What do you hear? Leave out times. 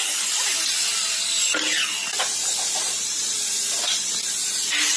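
A pine beam set down on a wooden workbench.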